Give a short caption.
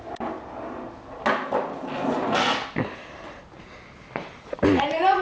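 Skateboard on concrete: wheels rolling, with several sharp clacks as the board knocks against the ground.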